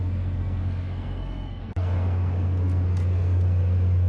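Crawler crane's diesel engine running, a steady low drone. It breaks off for an instant about two seconds in and resumes slightly louder.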